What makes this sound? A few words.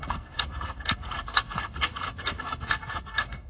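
clutch pressure plate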